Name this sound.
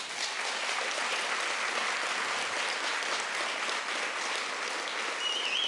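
applause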